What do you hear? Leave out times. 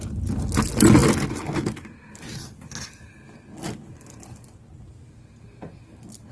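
Beads on a beaded bag clicking and rattling against one another as a hand squeezes and handles it, in short rustling bursts.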